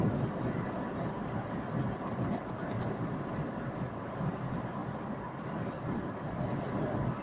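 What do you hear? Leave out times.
Road noise heard inside a car cabin at motorway speed: a steady rumble of tyres and wind.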